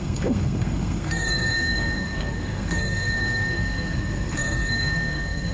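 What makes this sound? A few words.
bell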